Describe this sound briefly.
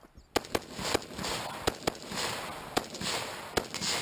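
AR-15-style rifle firing a string of about eighteen shots at an even, quick pace, each shot trailing a short echo.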